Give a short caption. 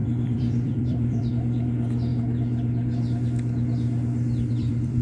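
A steady low hum runs throughout, with many short, high chirps repeating irregularly over it.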